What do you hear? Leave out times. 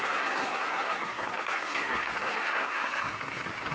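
Mountain bike rolling fast down a dirt trail: a steady rush of knobby tyres over dirt and dry leaves, with the bike's frame and chain rattling and clicking over the bumps.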